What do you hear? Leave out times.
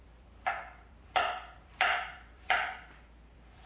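Kitchen knife slicing through a zucchini and striking the cutting board, about ten separate cuts at an uneven pace, each a short sharp knock.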